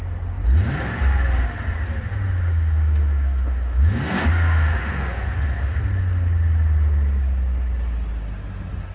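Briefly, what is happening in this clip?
A few key jingles and clicks at the ignition.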